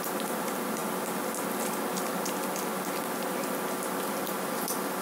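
A rabbit chewing a strawberry: faint, irregular small clicks of nibbling, about two a second, over a steady faint hum.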